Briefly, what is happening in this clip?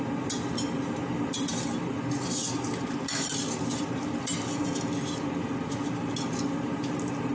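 A cooking spoon knocking and scraping against a metal pot at irregular moments while a brothy beef and vegetable stew is stirred, over a steady low hum.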